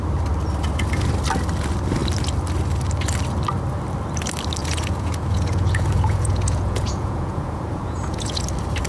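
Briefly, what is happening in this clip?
Blue tits and great tits splashing in a shallow bird bath: scattered small splashes and flicks of water over a low steady hum.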